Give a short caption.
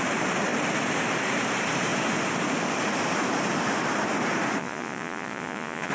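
Small ocean waves breaking and washing up a sandy beach.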